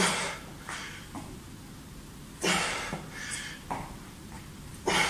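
A man breathing hard during a set of back lunges: three short, forceful breaths about two and a half seconds apart, one with each lunge, with fainter breaths in between.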